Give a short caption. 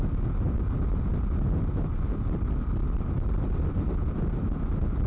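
Loud, steady wind buffeting on the microphone, with the single-cylinder engine of a 2016 KLR650 running at freeway speed underneath, a faint steady engine tone.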